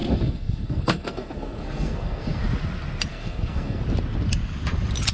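Wind buffeting the microphone in a low, rough rumble, with a series of short, sharp metallic clicks and clinks from the snap hook of a sailing safety tether being handled at the harness ring.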